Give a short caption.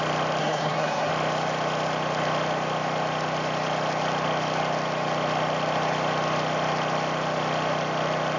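Stick-welding arc crackling and sizzling steadily as a 3/32 rod is run along the steel drum of a concrete mixer, throwing sparks. Under it.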